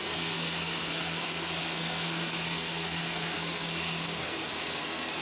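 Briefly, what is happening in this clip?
Vertical CNC panel machine (Putsch Meniconi Alucenter 4016) milling grooves in a white composite panel: the high-speed spindle and cutter run with a steady thin whine over the rush of dust extraction.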